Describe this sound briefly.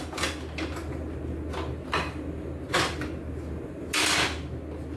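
Irregular sharp clicks and knocks of hard plastic parts as the white plastic housing of a CNY E960 embroidery machine is worked loose and lifted off by hand.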